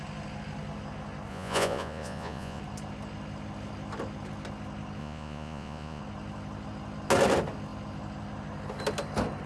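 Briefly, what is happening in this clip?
Drill rig's engine running steadily at idle, with a few knocks and clunks over it.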